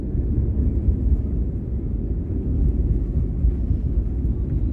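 Steady low rumble of a jet airliner heard from inside the cabin as it rolls fast along the runway, engine and wheel noise blended together.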